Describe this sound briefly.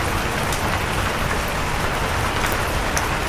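Steady rain, an even hiss of falling water with many single drops heard as sharp little ticks.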